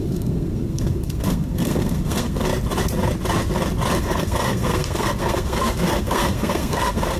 Sony PCM-D50, (pseudo) ORTF
Preparing the fireplace, listen the crackly fire